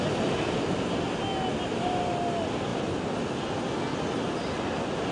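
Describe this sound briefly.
Steady, even noise of rough ocean surf breaking on a beach.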